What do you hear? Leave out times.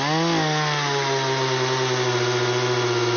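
Craftsman 14-inch two-stroke chainsaw cutting through a log at full throttle. The engine note drops as the chain loads in the cut and rises again several times.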